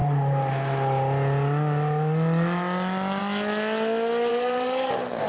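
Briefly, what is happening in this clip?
Ferrari 360 Challenge Stradale's 3.6-litre V8 running hard on track, its pitch sliding down and climbing back up several times as it slows and accelerates through the gears.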